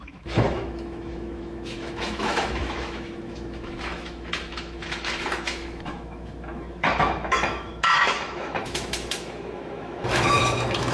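Kitchen handling sounds: rustling, then a few sharp clinks of cookware about seven to nine seconds in. Near the end comes a dense rattle as frozen pasta and vegetables tumble from a bag into a nonstick saucepan.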